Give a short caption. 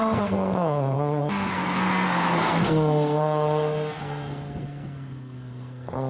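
BMW E36 rally car engine revving hard at speed, the pitch climbing and dropping again and again through gear changes and lifts, with a hiss of tyres and loose gravel. The sound jumps abruptly several times where different passes are cut together.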